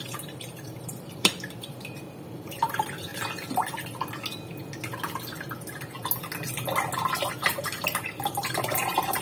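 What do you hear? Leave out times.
Coconut water dripping and trickling from a cracked coconut into a bowl, in irregular drips. Two sharp taps.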